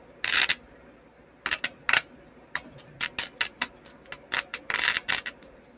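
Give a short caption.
Electric sparks snapping and crackling as the lead of a homemade capacitor-discharge welder, charged from a 30 V power supply, is touched to a grounded sheet-metal chassis.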